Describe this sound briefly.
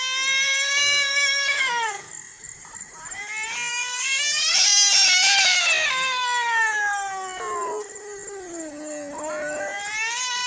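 Two cats caterwauling at each other in a standoff.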